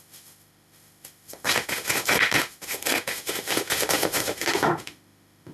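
Tarot cards being shuffled by hand: a quick run of crisp card clicks and flutters starting about one and a half seconds in and stopping about four and a half seconds in.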